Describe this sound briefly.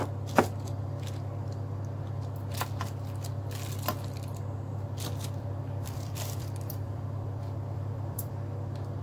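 Clear plastic food wrap crinkling as a takeaway pack of chicken rice is unwrapped, with a metal spoon and fork clinking now and then. A steady low hum runs underneath.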